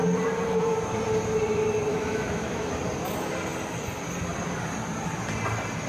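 Busy indoor mall hubbub with a steady held tone lasting about two seconds near the start.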